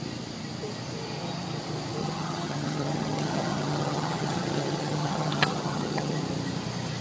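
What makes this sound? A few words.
vehicle engine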